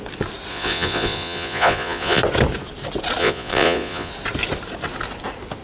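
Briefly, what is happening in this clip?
Plastic grille locking tabs being pressed into a plastic bumper cover.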